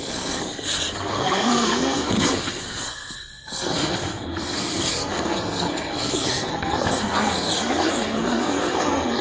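Austar SCX10 II-clone RC crawler's electric motor and gearbox whining, the pitch rising and falling over and over with the throttle as it crawls. There is one sharp knock about two and a half seconds in.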